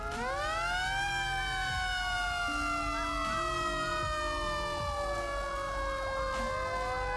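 Emergency vehicle sirens wailing: one siren rises steeply in pitch about half a second in and then slowly falls, while others wail up and down over it.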